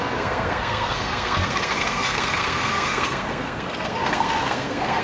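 Radio-controlled model powerboat's motor whining at speed over the hiss of its wake. The pitch rises slightly about a second in, drops away after about three seconds, then wavers as the boat turns.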